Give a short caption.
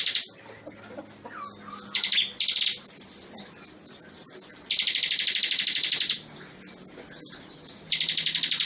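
Ciblek gunung (hill prinia) singing.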